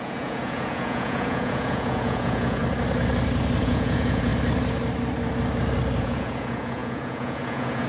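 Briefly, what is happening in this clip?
Mack MP8 inline-six diesel truck engine running on a test stand.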